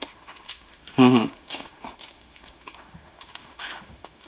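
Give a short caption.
A person biting into and chewing a piece of sauced chicken, with many short wet mouth clicks and smacks.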